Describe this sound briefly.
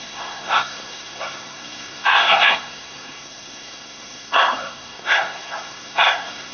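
Young dogs barking in short, separate yelping barks while they play-fight.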